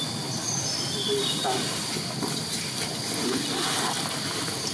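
Outdoor ambience with a thin, steady high drone of insects, and a few faint, short indistinct sounds about one and a half and three and a half seconds in.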